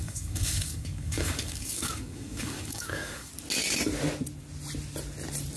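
Wild herbs, mugwort among them, being plucked by hand: faint tearing and rustling of leaves and stems, with a louder rustle about three and a half seconds in.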